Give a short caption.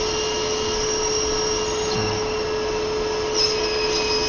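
Hot air rework station running steadily while it heats a stacked iPhone XS logic board to reflow the solder joints: a faint constant hum with a light hiss.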